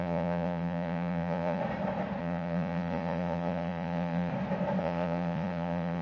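Freight train of covered grain hopper cars rolling steadily past at close range: a continuous rumble and rattle of steel wheels on rail.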